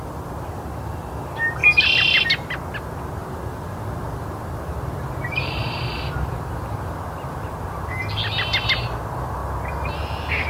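A wild bird calling in short bursts, four times a few seconds apart, each call a stack of high tones lasting about half a second. A steady low rumble runs underneath.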